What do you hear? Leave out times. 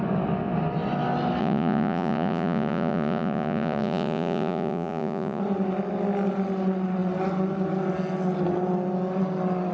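A pack of Thunder Car class dirt-track race cars, Mustang-bodied, racing together. Several engines sound at once, their pitches rising and falling as the cars come off and back onto the throttle around the oval.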